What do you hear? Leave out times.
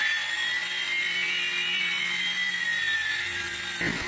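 HX708 toy RC helicopter's small electric rotor motors whining, the pitch gliding up and down as the throttle changes while it hovers.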